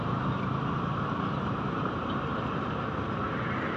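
Road traffic: a Toyota HiAce minibus approaching with its engine running and tyres on rough asphalt, over a steady hum of other vehicles.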